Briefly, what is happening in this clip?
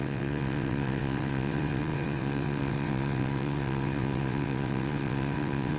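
Hidromek backhoe loader's diesel engine running steadily at an unchanging speed.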